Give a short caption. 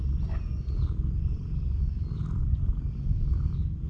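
Domestic cat purring close to the microphone, a steady low rumble.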